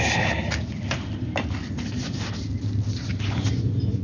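Belgian Malinois puppy snuffling and moving close to the microphone, loudest in a burst right at the start, followed by scattered light clicks and a brief high squeak near the end.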